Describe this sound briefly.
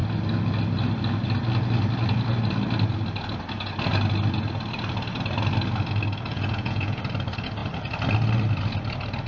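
Engine of a 1941 Ford Sedan Delivery street rod running.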